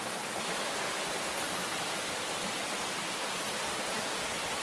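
Low steady hiss with no bee buzz or other distinct sound in it, and a very faint short high tone about every two seconds.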